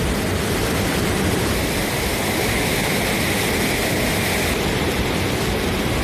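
Kaveri river in flood, its water rushing with a steady, even roar.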